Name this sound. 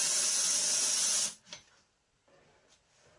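airbrush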